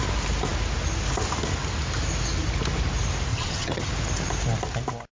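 Scattered crackles and rustles of dry leaf litter under a young macaque's steps over a steady outdoor hiss, cutting off suddenly about five seconds in.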